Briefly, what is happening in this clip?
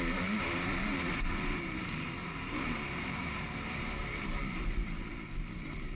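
Motocross bike engine racing on a dirt track, heard close up from the bike itself, its pitch climbing and dropping over and over as the rider opens and shuts the throttle through the corners and jumps.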